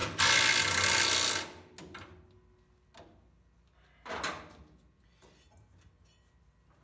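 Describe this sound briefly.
Cordless power tool run in three or four short bursts, driving mounting bolts tight.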